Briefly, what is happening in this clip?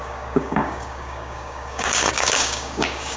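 A tarot deck being shuffled overhand between the hands.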